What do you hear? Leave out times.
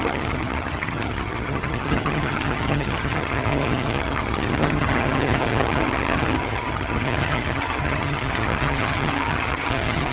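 Wind buffeting the microphone of a camera on a moving mountain bike, a steady loud rushing with gusty low thumps, mixed with the tyres rolling over a dirt and gravel track.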